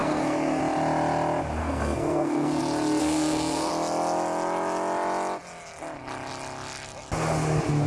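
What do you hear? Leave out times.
Historic racing-car engines under hard acceleration on a wet road.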